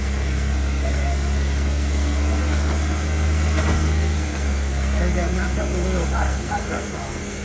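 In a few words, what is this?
car engine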